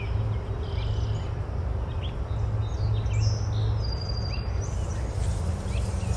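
Small birds chirping now and then, short high calls, over a steady low outdoor rumble like wind on the microphone.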